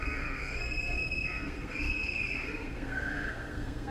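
Children shrieking at play on a water splash pad: several long, high-pitched squeals one after another, over a steady low hum.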